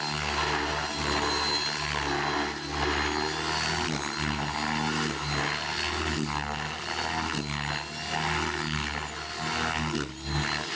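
Trex 600E RC helicopter's motor and rotor blades running hard during aerobatic flight, the sound rising and falling in pitch every second or so as it manoeuvres.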